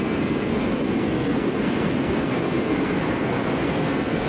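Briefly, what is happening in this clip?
Passenger train rolling past close by, its coaches and wheels rumbling on the track.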